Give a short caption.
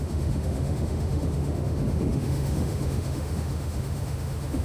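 Big-block V8 of a 1979 Ford Ranger pickup idling steadily with a low, even note.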